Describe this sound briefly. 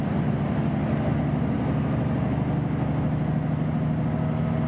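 KiHa 75 diesel railcar running at speed, heard from inside the passenger cabin: a steady diesel engine note under running noise from wheels on continuous welded rail.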